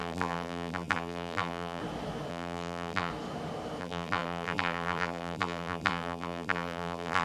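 Irregular light clicks and knocks of hands fitting a bolt and hardware against a wooden bunk bed's headboard post, over a steady background hum.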